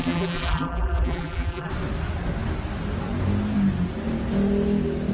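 Street traffic: motorcycle, car and truck engines running close by as a steady low rumble, with pitched engine tones coming up about three and a half seconds in.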